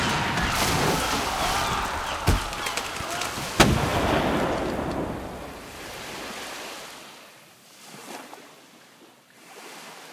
Pirat-battle
Compilation of sounds as a navy battle on a pirate ship
fight, battle, pirate, navy-battle, cannon, ship